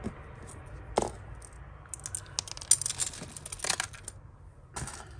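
Small beads and pieces of costume jewellery clicking and clinking as they are handled and dropped. A quick run of clicks comes about two and a half seconds in.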